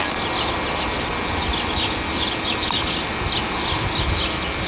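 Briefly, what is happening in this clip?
Birds chirping steadily in the background, many short high chirps overlapping.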